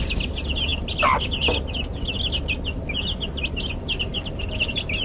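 A brood of chicks peeping in rapid, high-pitched chirps, with a lower cluck from the mother hen about a second in.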